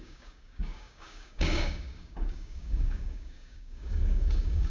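Knocks and thumps on a plywood subfloor as a float presses plastic uncoupling mat into thinset, the loudest about one and a half seconds in. In the second half, a steady low rumble as a long-handled float is pushed across the mat.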